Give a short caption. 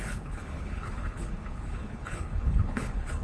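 Soft scratching and rustling as fingers push a dash camera's cable in behind the car's headliner trim, in a few short scrapes over a low rumble.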